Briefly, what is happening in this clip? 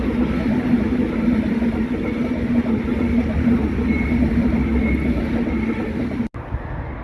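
Double-deck electric passenger train approaching and running past close by.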